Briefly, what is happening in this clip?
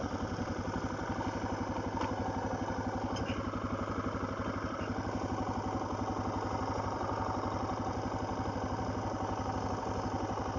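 Small off-road vehicle's engine running as it is ridden along a snowy dirt track.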